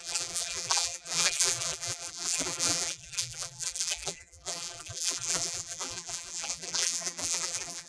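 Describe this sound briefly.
Scissors snipping dry, crunchy sun-dried banana peels into small pieces, with a plastic bag crinkling underneath: an irregular run of short dry cuts and rustles with brief pauses.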